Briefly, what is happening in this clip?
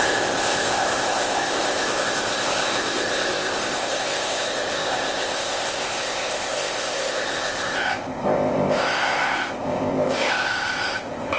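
Electric workshop power tool running.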